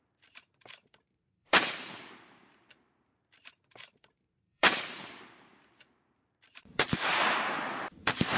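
CZ 527 Carbine bolt-action rifle in .223 Remington firing twice, about three seconds apart, each shot echoing away over a second or so, with faint clicks of the bolt being worked between shots. Near the end a steady rushing noise starts, broken by sharp cracks.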